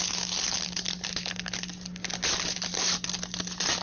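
Trading cards being handled and flipped through close to the microphone, giving uneven rustling and crinkling with louder flurries about halfway and near the end.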